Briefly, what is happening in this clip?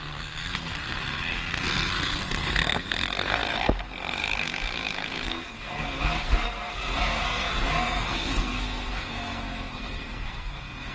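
Motocross bike engine revving hard, its pitch rising and falling again and again as the bike is ridden round the track, over a constant low rumble.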